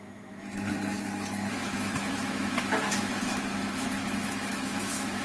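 Silvercrest Monsieur Cuisine Plus food processor starting about a second in and running steadily at its lowest speed: a motor hum while the blade stirs milk and melting butter in the steel bowl.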